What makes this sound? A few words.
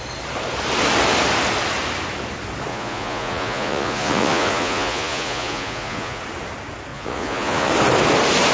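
ocean waves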